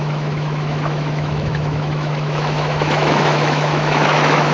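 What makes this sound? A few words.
water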